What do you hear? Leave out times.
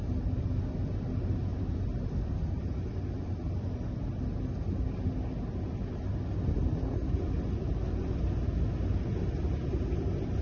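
Tipper truck driving along an open road: a steady low rumble of engine and tyre noise.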